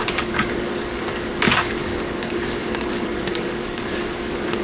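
Scattered, irregular clicks of a computer keyboard and mouse during copying and pasting between browser tabs, with a small cluster of keystrokes about one and a half seconds in. A faint steady hum runs underneath.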